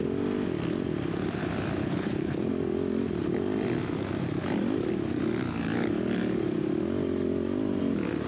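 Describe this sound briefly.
Honda TRX450R race quad's single-cylinder four-stroke engine, revving up and down continuously as it is ridden hard along a trail, with some rattling from the machine over rough ground.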